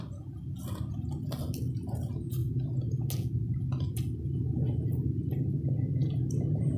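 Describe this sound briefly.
Close-miked wet chewing and lip-smacking of a person eating with their hands.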